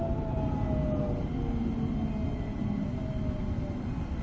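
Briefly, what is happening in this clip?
Keisei 3050-series electric train heard from the driver's cab, rolling into a station.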